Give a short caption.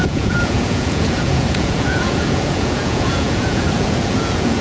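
Steady rumble of wind on the microphone and water on an open tidal river, with a few faint short chirps.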